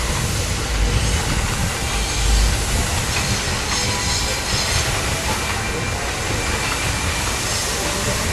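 Running noise of a passenger coach hauled by steam locomotive C56 160: a steady rumble and rattle of wheels on rail, with a hiss that may be steam. The low rumble swells about one to two seconds in.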